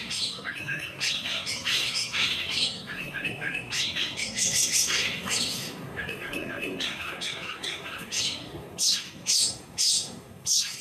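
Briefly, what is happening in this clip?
Long-tailed shrike (cendet) calling in its cage.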